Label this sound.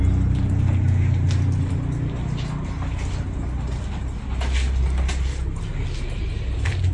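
ambient noise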